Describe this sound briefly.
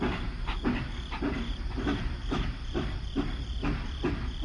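Battery-powered toy steam locomotive running on its plastic track.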